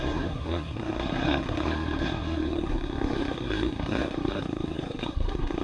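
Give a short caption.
Single-cylinder four-stroke engine of a Honda Tornado dirt bike with a 293 cc big-bore kit, running and revving on and off as the bike is ridden on a rough trail.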